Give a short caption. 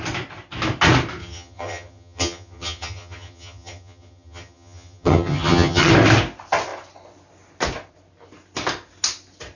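Plastic food storage tubs and their lids being handled on a kitchen counter.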